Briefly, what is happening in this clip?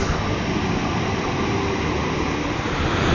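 Steady rush of a shallow rocky stream.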